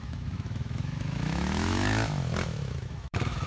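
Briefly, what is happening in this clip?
Trials motorcycle engine idling with a steady fast beat.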